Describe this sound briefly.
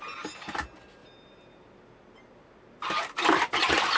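Hobby servo motors in small aluminium gymnast robots whirring and whining in repeated bursts as the robots swing through their routines, with rattling and knocking of the metal frames against the apparatus. Between bursts thin steady servo whines hold on.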